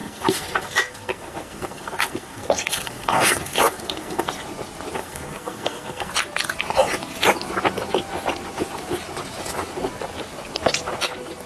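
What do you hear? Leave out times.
Close-up eating sounds of a person biting into and chewing a soft purple-rice bun: irregular sharp crackles and mouth smacks.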